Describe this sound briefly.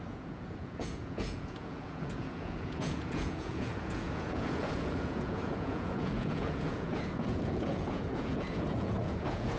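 British Rail Class 317 electric multiple unit heard from inside the carriage: a running rumble with rapid clicks of the wheels over rail joints, growing steadily louder as the train gathers speed.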